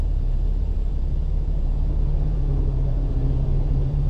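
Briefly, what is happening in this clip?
Kenworth heavy-duty rotator wrecker's diesel engine running with a steady low rumble.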